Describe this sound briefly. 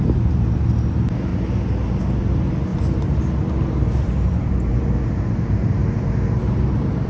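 Car engines idling close by, a steady low rumble.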